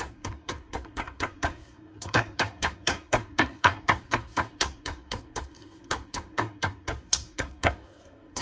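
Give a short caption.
Metal meat tenderizer mallet pounding raw pork collar slices on a plastic cutting board to tenderize them.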